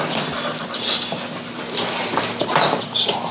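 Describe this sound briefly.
Irregular dry scratching and rasping as a Theraphosa stirmi tarantula rubs its legs over its hairy abdomen, the itch that comes before a molt. The strokes come at uneven intervals.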